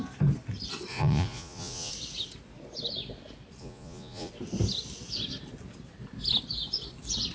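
Small birds chirping in short high calls again and again, with a few dull knocks, the loudest about half a second and just over a second in.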